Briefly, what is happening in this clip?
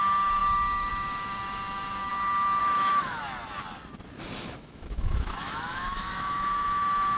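Tiny handheld electric mini leaf blower running with a steady high motor whine as it blows wet acrylic paint across a canvas.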